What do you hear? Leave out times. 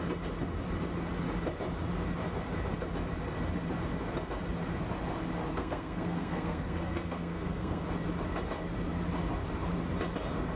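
Nankai 2230-series electric train, a 1970-built car, running along the line, heard from inside the front of the car: a steady running rumble with a low hum that swells and fades, and occasional clicks from the wheels.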